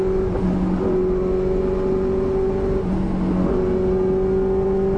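Benelli TNT600's inline-four engine running steadily under way, heard from the rider's seat over road and wind rush. The engine note holds steady, dipping briefly about half a second in and again around three seconds in.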